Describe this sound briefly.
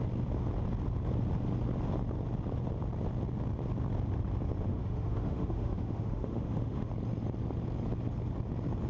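Harley-Davidson Dyna Fat Bob's V-twin engine running steadily at highway cruising speed, with wind rushing over the microphone.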